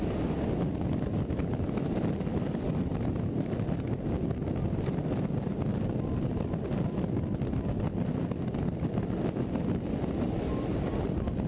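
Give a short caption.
Rushing airflow buffeting the microphone of a camera mounted on a hang glider in flight: a loud, steady, low rumble of wind with no break.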